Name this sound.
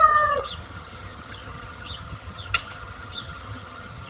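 rooster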